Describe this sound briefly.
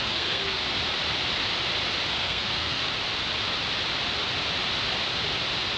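Large multi-tiered waterfall: the steady rush of falling water, loud and even, without a break.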